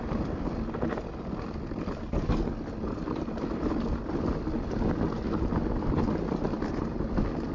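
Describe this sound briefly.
Downhill mountain bike rolling fast over a loose, rocky gravel trail: tyres crunching over stones and the bike rattling with frequent knocks from the rough ground, with wind rushing over the camera's microphone.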